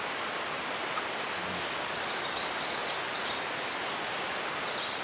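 Steady rush of a flowing mountain creek, with a few faint high bird chirps about halfway through and again near the end.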